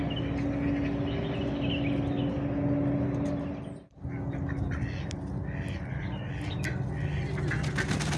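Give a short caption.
Small birds chirping, with two quick falling whistles, over a steady low hum. After a cut, a white domestic duck calls among scattered clicks and scuffs.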